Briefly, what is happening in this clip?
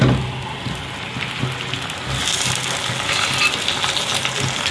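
Mooli paratha smeared with ghee, freshly flipped, sizzling on a hot tawa over a gas burner.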